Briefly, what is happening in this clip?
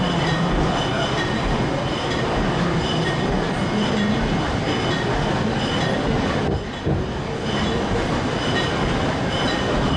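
Wine bottling line running.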